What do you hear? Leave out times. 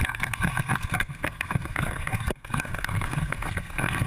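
Continuous rumble and rattle of a mountain bike ridden fast over a dirt forest trail, with many small knocks and jolts from roots and bumps, and some wind rushing over the microphone.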